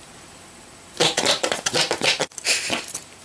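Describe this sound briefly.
Camera handling noise.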